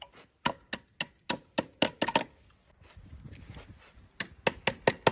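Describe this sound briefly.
Steel wire being pulled round a log and twisted tight with pliers.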